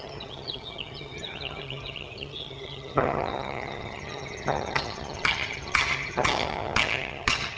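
Hammer blows on a stake or post: a heavy thud at the start and another a few seconds later, then a run of sharp strikes, about two a second.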